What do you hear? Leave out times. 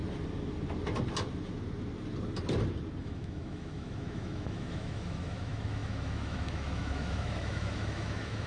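Ford Ranger pickup tailgate being opened: two light latch clicks.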